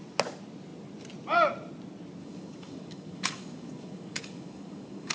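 A few sharp, isolated clicks from a ceremonial tomb guard's drill, one loud about half a second in and three fainter ones about a second apart later on. There is one short loud call about one and a half seconds in.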